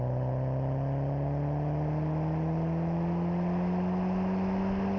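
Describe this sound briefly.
Car exhaust recorded right at the tailpipe while driving.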